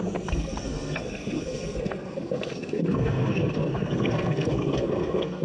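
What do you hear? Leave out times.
Scuba breathing heard underwater.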